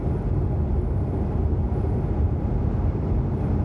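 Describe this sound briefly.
Steady low rumble of road and engine noise heard from inside a car's cabin while it cruises along a dual carriageway.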